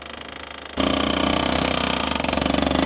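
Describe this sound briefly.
Geoprobe drill rig running while drilling into the ground.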